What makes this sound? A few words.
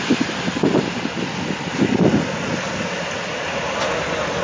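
car engine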